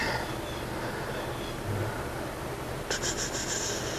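A sheet of notepaper being handled, with a papery rustle about three seconds in that lasts a little over a second, over the steady low hum of an electric fan.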